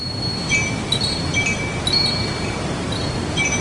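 Wind chimes ringing: light metal tones struck irregularly, about one or two a second, over a low rumble. The sound cuts in suddenly at the very start.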